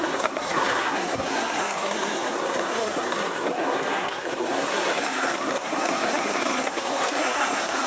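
Skateboard wheels rolling on pavement, a steady rough hiss, with a low thump about one and a half seconds in.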